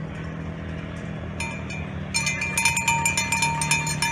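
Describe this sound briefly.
Escort motorcycles running at low speed as they approach.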